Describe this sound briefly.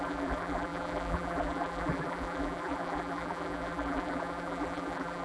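Steady background hiss with a constant low hum, broken by a few soft knocks.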